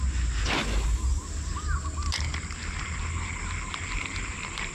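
Outdoor ambience at a rural canal: a steady high insect drone with low wind rumble on the microphone and a few faint chirping calls. A brief whoosh comes about three-quarters of a second in and a sharp click a little after two seconds.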